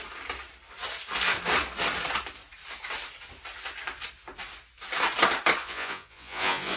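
Packing material and tape on a new printer being pulled and handled: a series of irregular, scratchy bursts, heaviest a little past half a second in and again toward the end.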